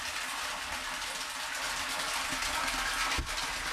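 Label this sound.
water pouring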